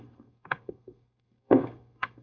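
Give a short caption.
A plastic measuring spoon knocking and clinking against a glass salt jar and a blender jar as salt is scooped and tipped in.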